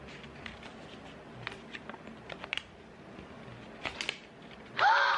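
Folded paper slip being unfolded by hand: light crinkling and crackling, with sharper crackles in the middle and about three and a half seconds in. A short vocal exclamation near the end.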